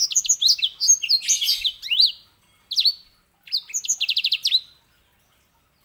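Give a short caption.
Grey singing finch (white-rumped seedeater) singing in bursts of quick, high twittering phrases with short pauses between them. Several phrases end in fast, even trills, the rolls prized in this bird.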